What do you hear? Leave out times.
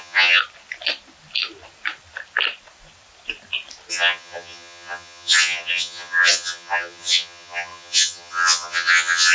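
Close-miked chewing of bread.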